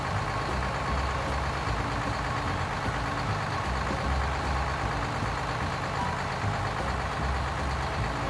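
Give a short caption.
Heavy truck engine running steadily, used as the sound of a dump truck driving along.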